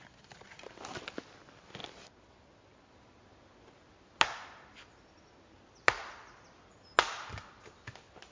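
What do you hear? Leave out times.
An axe splitting firewood on a wooden chopping block.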